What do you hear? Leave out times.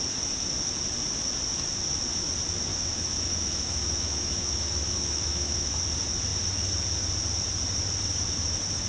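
Steady, high-pitched chorus of insects, crickets or katydids, running unbroken at one pitch, over a low rumble that swells and fades.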